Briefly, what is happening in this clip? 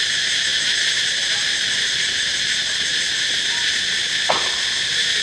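Steady, high-pitched insect chorus, several bands holding level without a break. A few light clicks are scattered through it.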